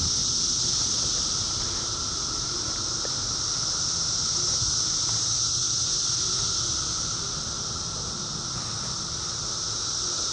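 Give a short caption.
Chorus of periodical cicadas from the 2013 emergence (Brood II).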